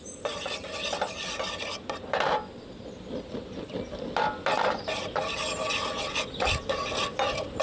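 Wooden spatula scraping and stirring ground coriander around a dry frying pan in repeated, irregular strokes: the coriander is being dry-toasted until it is lightly scorched.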